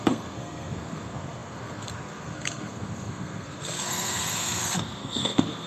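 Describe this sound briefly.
Cordless drill-driver driving screws into an angle grinder's housing.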